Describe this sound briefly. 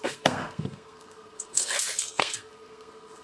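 Steel tape measure being worked across a metal frame: irregular clicks and short rattling bursts as the blade is pulled out, moved and let back, over a faint steady hum.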